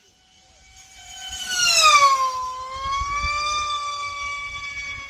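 Electric pylon-racing model aircraft flying past, the high whine of its motor and propeller dropping sharply in pitch as it passes, loudest about one and a half seconds in. The whine then holds steadier and fades, and rises again near the end as an aircraft comes round.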